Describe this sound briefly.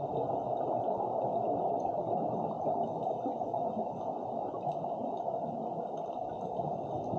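Underwater ambience heard through a camera's waterproof housing: a steady, muffled rush of water with gurgling from scuba divers' exhaled bubbles.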